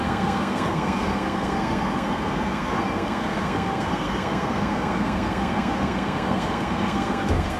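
Running noise of a JR East E231 series 0 commuter train heard inside the passenger car: a steady rumble of wheels on rails while under way. A low thump sounds near the end.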